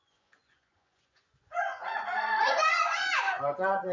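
A rooster crowing once, about halfway in: one call of about two seconds that ends with a falling pitch.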